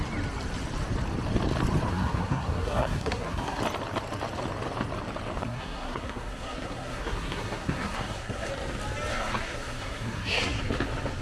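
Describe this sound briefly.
City street ambience: scattered voices of passers-by over a steady wash of traffic and outdoor noise.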